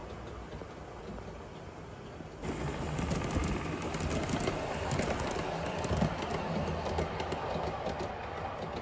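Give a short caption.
00 gauge model trains running on the layout: a steady small-motor and wheel noise with frequent light clicks.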